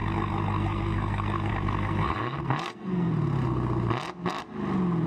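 Dodge Challenger SRT Hellcat's supercharged 6.2-litre Hemi V8, its mid-mufflers deleted, idling loudly through the exhaust. It is then blipped twice, a bit over two seconds in and again about four seconds in, the revs shooting up and falling back to idle each time.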